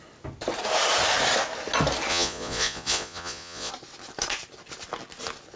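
Cardboard box being opened and its paper instruction sheet handled: a rush of cardboard sliding and scraping lasting about a second, then a few sharp clicks and light paper rustling.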